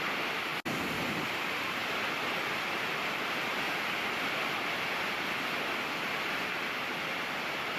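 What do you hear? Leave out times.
Giant waterfall pouring over a cliff: a steady, dense rush of falling water.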